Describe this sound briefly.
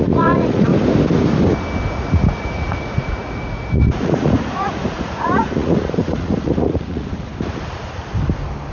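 Surf washing on a beach.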